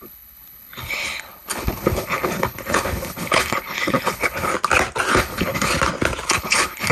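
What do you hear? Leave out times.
Cardboard trading-card hanger box being opened and its wrapped card packs handled.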